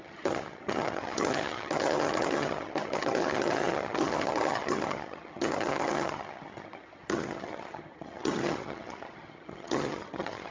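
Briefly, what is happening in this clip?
Fireworks and firecrackers going off in a dense, continuous barrage.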